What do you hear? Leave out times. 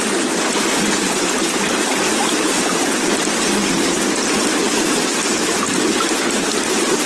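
Steady water ambience: an even rushing hiss like heavy rain or a running stream, holding one level without rising or falling.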